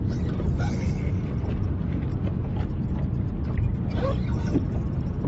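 Fishing reel being worked with faint mechanical clicking while a hooked fish is played on light line, over a steady low rumble of wind and water.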